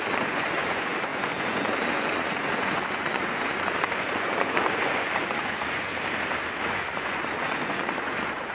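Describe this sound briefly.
Wind rushing over a helmet-mounted camera's microphone as a skydiver descends under an open parachute canopy, a steady noisy rush.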